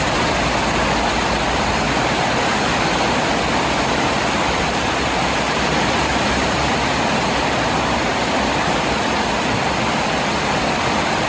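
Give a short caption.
Fast, turbulent floodwater rushing steadily, a constant noise with a deep rumble.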